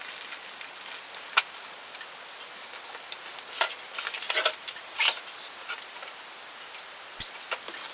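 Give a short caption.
Scattered light clicks and clinks of small metal parts and tools being picked up and set down on a workbench, over a steady background hum.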